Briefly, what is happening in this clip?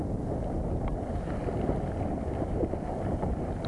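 Wind buffeting an action camera's microphone over the steady rumble and rattle of a mountain bike's tyres and frame running down a rough dirt trail.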